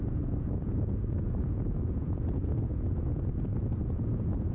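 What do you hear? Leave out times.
Wind buffeting the microphone of a camera on a moving car, a loud, even rush with road and engine noise underneath.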